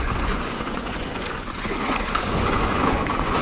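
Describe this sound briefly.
Mountain bike riding fast down a dirt singletrack: tyres rolling over dirt and roots, with wind buffeting the microphone.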